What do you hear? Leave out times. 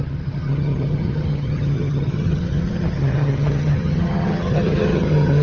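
Royal Enfield Interceptor 650's parallel-twin engine running under way, heard from the rider's seat.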